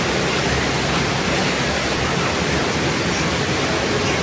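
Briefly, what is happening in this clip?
Steady rush of a waterfall and whitewater rapids heard from high above.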